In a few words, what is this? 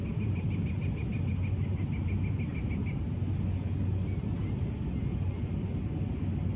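ambient rumble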